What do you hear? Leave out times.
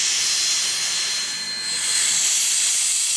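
Queensland Rail C17 steam locomotive 974 hissing steam steadily.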